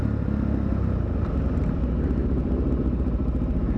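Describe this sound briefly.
Motorcycle engine accelerating under way.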